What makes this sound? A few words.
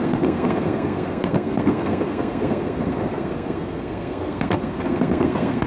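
fireworks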